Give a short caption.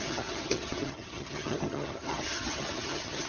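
Handling noise: a nylon carry bag rustling and scraping as it is worked up off a folded pop-up canopy's frame, with occasional short knocks.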